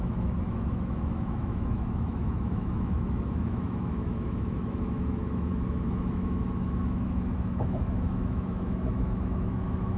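Steady road and engine drone of a Ford F-150 pickup cruising on the highway while towing a large trailer, heard from inside the cab.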